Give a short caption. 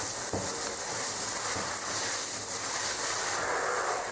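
Handheld shower spray running steadily onto a wet dog's coat and the bathtub floor, a steady hiss.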